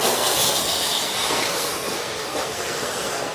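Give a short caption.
Electric RC off-road buggies racing on a dirt track: a steady hiss of motors and tyres with faint rising and falling whines, easing slightly as the pack pulls away.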